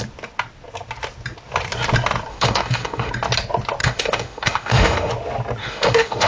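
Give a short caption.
Sizzix Big Shot die-cutting and embossing machine being hand-cranked, a dense run of clicks and creaks as the plates and 3D embossing folder roll through.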